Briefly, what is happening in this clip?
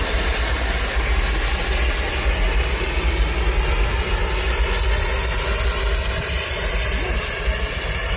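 Steady hissing of steam from an 1882 Baldwin oil-fired narrow-gauge steam locomotive.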